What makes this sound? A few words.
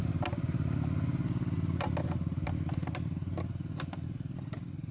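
motorcycle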